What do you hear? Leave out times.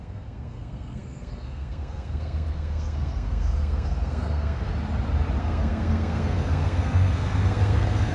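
Outdoor city ambience.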